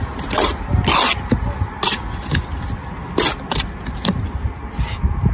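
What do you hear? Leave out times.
A steel brick trowel scraping and spreading mortar as a brick is buttered: a series of short, sharp scrapes.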